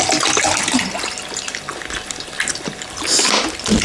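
Water poured from a plastic jug into a glass, splashing and trickling, then dribbling away. Near the end come a loud sharp knock and a lower thump.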